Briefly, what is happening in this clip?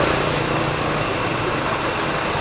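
Steady outdoor background noise with a low engine hum that comes and goes.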